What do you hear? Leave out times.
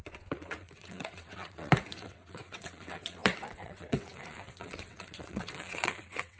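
A cardboard shipping box being unboxed: tape slit along the top with a hand tool, flaps pulled open, and packing material and inner packaging rustling and crinkling, with many scattered knocks and scrapes.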